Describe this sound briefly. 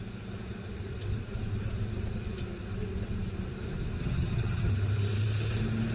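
DB class 648 (Alstom Coradia LINT 41) diesel multiple unit pulling away.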